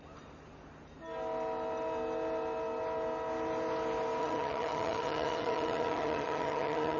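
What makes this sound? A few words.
train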